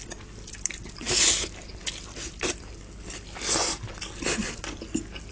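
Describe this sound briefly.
Close-miked eating by hand: fingers squishing and mixing rice with dal and vegetables on a plate, with chewing and wet mouth clicks.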